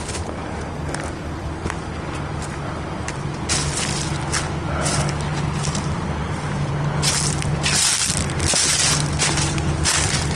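Footsteps through dry fallen leaves on the forest floor: soft scattered rustles and crackles, becoming louder and more frequent in the last few seconds.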